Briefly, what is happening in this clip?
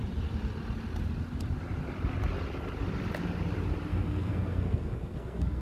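Wind rumbling on the microphone, with a few sharp clicks as a dog gnaws a stick held in its mouth.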